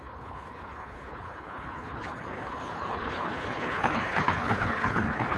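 A car passing on the road: a steady rush of tyre and engine noise that grows louder and peaks about three and a half seconds in.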